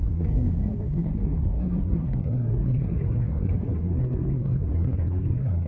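Loud, steady low rumble.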